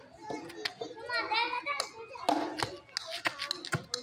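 Young children's voices calling out during a game of backyard cricket, with several sharp knocks. The loudest knock, just before the end, is a plastic bat striking a rubber ball.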